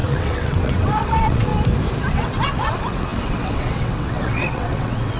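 Busy outdoor promenade ambience: indistinct voices of passers-by talking over a steady low rumble.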